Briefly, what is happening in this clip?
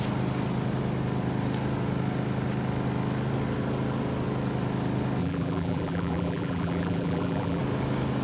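Steady low mechanical hum, like a motor running nearby, holding the same few low tones throughout, with a handful of brief scuffing noises over it.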